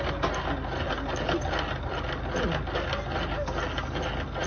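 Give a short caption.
Rapid, irregular clicking from a hand-worked mechanism.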